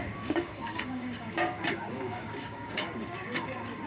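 Irregular clicks and knocks of a whole fish and a hand against a steel plate as the fish is rubbed in a wet spice marinade, the loudest knock about one and a half seconds in. A bird whistles faintly twice in the background.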